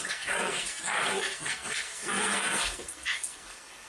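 Small chihuahua–French bulldog mix dog growling and barking in rough play, a string of short bursts that die down near the end.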